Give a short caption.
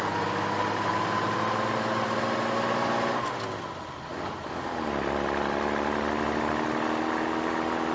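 An engine revving up.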